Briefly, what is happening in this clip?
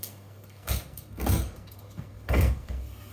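Water misted from a sprayer wand into the hot Rofco B40 deck oven to steam the sourdough loaves.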